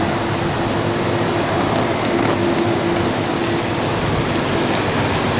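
Steady rolling noise of skate wheels on a paved path, with a faint steady hum and a couple of light clicks about two seconds in.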